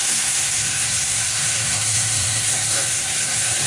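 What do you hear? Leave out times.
Doosan 700XLY CNC lathe turning a large metal workpiece under flood coolant: a steady hiss of coolant spray over a constant machine whine and a low hum.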